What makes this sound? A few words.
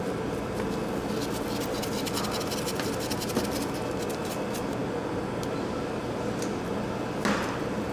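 spoon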